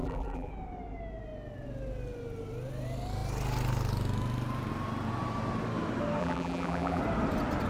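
Emergency vehicle siren wailing in slow sweeps: its pitch falls, rises and falls again over a low rumble.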